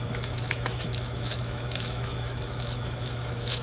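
Wrapping paper rustling and crinkling softly in a few short bursts as a gift is carefully unwrapped without tearing it.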